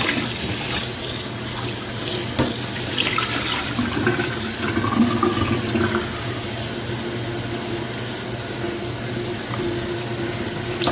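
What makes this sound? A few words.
water tap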